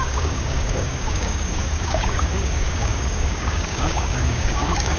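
Wind rumbling on the microphone over small waves lapping at a rocky lake shore, with a few faint high chirps.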